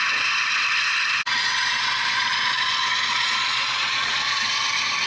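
HO scale model diesel locomotives running along the layout track, a steady whir of small motors and gearing. The sound drops out for an instant about one and a half seconds in.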